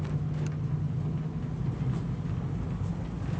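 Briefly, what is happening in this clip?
A motor vehicle running steadily on the move, a constant low engine hum.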